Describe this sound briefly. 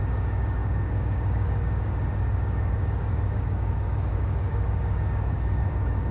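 KiHa 122 series diesel railcar idling while stopped at the platform: a steady low engine rumble with a faint, even whine above it.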